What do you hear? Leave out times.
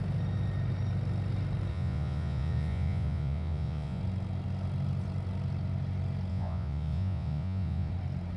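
Antique Farmall tractor engine running hard under load, pulling a weight-transfer sled.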